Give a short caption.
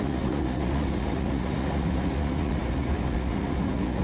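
Running sound of a JR West 223 series 0 subseries electric multiple unit with Toshiba GTO inverter, heard from inside the car: a steady low rumble of the wheels on the rails.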